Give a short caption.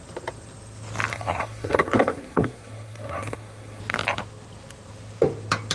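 Small metal clicks, taps and scrapes of screws and a screwdriver as the burner assembly is screwed back into an RV water heater, coming in irregular clusters over a steady low hum.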